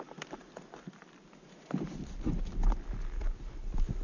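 Footsteps on a steep snowfield: irregular crunching steps in firm snow, joined about two seconds in by a low rumble and heavier, louder thuds.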